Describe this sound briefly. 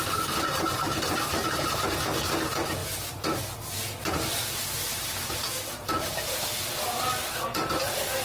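Fried rice stir-frying in a wok over a gas burner.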